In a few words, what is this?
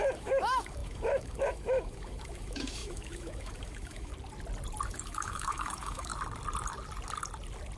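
pouring tea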